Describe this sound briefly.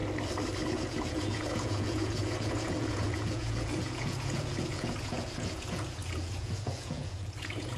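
Tap water running into a stainless-steel sink while a nonstick pot is scrubbed with a sponge and a steel-wool scourer.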